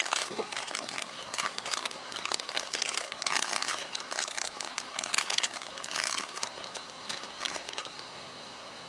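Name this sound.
plastic packaging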